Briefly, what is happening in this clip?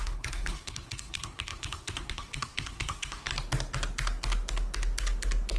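Typing on a mechanical keyboard with tactile brown-type switches.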